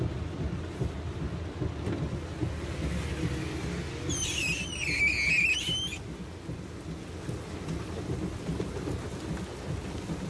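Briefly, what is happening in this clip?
Heavy rain drumming on a car's roof and windscreen, heard from inside the car as a dense, steady rumble along with the low noise of the car on the wet road.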